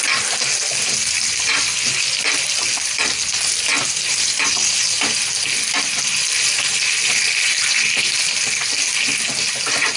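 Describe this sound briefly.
Curry leaves, green chillies, ginger and cashews sizzling in hot ghee in a small tempering pan.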